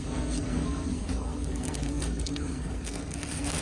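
Store ambience: a steady low hum, with faint scattered clicks and rustles that grow more frequent in the second half.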